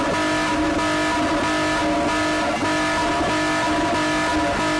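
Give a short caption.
Loud, distorted emergency alert system alarm.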